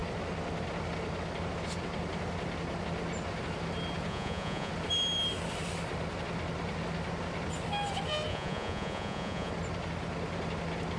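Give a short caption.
Cummins 14-litre inline-six diesel in a Ford L9000 semi truck, idling steadily.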